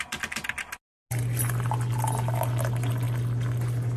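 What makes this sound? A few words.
pouring water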